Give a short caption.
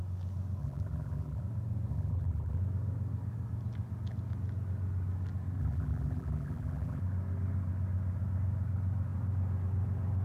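GE ES44C4 diesel-electric locomotives leading a double-stack container train, approaching under power: a steady low engine drone that grows gradually louder as the train nears.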